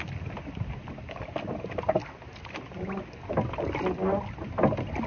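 Water lapping against a small wooden outrigger canoe, with scattered knocks on the hull and a voice in the background in the second half.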